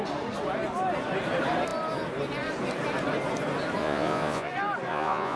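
Several voices overlapping with no clear words: players calling out and onlookers chatting during play on a football pitch.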